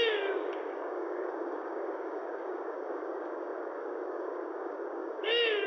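Long-eared owl calling twice, about five seconds apart. Each call is short, about half a second, rising briefly in pitch and then falling, over steady background noise.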